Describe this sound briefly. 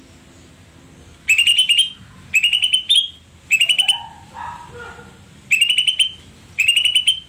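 Cucak ijo (green leafbird) singing loudly in short bursts of rapid, sharp repeated notes, about ten phrases with pauses between them.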